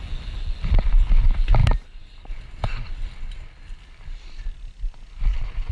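BMX bike rolling over pavement: rumble of tyres and wind on a body-mounted action camera, with two hard knocks about a half and one and a half seconds in, the second with a sharp click, and a smaller click a second later.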